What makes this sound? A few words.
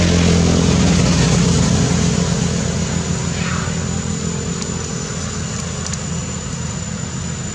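vehicle engine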